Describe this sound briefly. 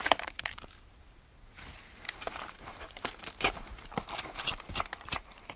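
Irregular rustling and crackling.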